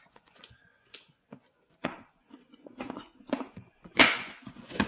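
Hard plastic revolver case being closed and handled: a run of plastic clicks and knocks, sparse at first and heavier later, with two loud knocks near the end.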